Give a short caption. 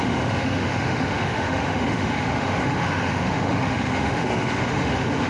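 SRT Red Line electric commuter train running at speed, heard from inside the carriage: a steady running noise with a low hum.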